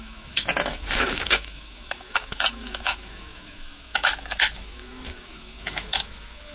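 AA batteries being pushed into a plastic toy's spring-contact battery compartment: a series of small, faint plastic clicks and taps, with a short rustle about half a second in and the sharpest click past the halfway point.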